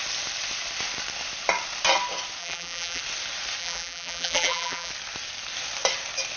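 Spinach with onions and garlic sizzling in oil in a hot sauté pan as it is tossed and turned with metal tongs and a fork, with a few sharp clinks of the utensils against the pan.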